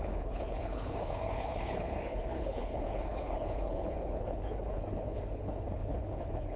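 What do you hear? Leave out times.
Steady rumble of a Durango & Silverton narrow-gauge train running along the track, with faint voices in the background.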